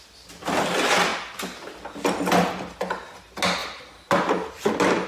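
Snap ring pliers working a snap ring on a motorcycle clutch hub: a scrape about half a second in, then a run of sharp metal clicks and scrapes.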